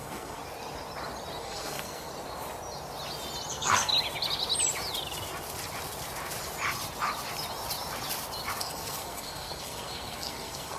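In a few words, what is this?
bird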